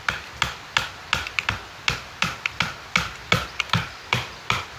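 Wooden baton striking the spine near the tip of an ESEE Laser Strike fixed-blade knife in quick, even blows, about three a second, each a sharp wooden knock. The blows drive the blade down through a log to split it, and the knife is going through easily.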